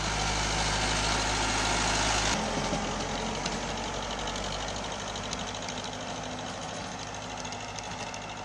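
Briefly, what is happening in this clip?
Tractor's diesel engine running steadily as it pulls a rotary tiller through the soil.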